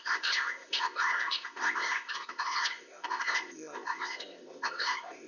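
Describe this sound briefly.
A flock of helmeted guineafowl calling from their roost.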